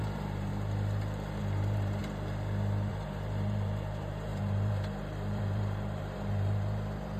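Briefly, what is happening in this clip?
John Deere 316 garden tractor engine running steadily while mowing tall grass, a continuous drone that swells and fades in a slow, even rhythm.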